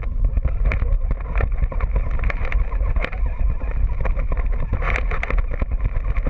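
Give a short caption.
Onboard sound of a scale RC rock crawler driving over dry brush and dirt: its electric drivetrain whining, over a heavy low rumble and many clicks and knocks as the chassis rattles over the rough ground.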